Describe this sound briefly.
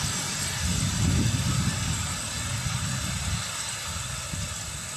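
Heavy thunderstorm rain pouring down.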